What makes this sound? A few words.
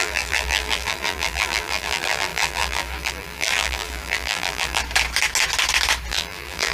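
spray bottle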